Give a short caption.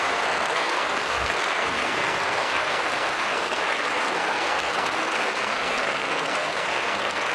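Large audience applauding, steady and unbroken throughout.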